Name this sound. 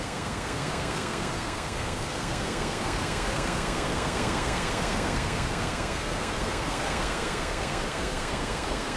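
waterfall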